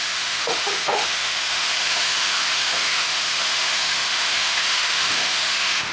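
Chopped, freshly washed amaranth leaves sizzling in hot oil in a metal kadai while a wooden spatula stirs them, with a couple of short knocks about half a second in. The hiss drops suddenly near the end.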